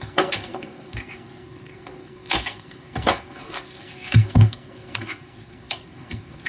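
Scattered clicks and knocks of a DeWalt FlexVolt battery's hard plastic cell holder and 18650 lithium-ion cells being handled and pulled out of the pack. The loudest knocks come about two and a half seconds in and again, as a close pair, around four and a half seconds.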